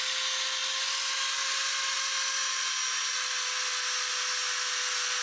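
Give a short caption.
Handheld electric sander spinning a small abrasive pad on a mandrel against a spoke of a cast motorcycle wheel, a steady high whine with small dips in pitch, scuffing through the coating on the spoke.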